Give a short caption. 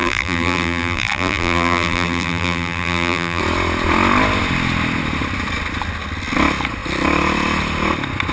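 Dirt bike engine running on a forest singletrack, its pitch rising and falling as the throttle is worked, with the clatter and scrape of the bike over rough ground.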